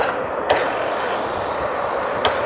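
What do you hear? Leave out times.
Distant hammer blows on a building site.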